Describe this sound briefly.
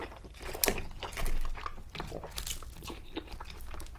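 Close-miked chewing of a mouthful of food with wet, crunchy mouth sounds.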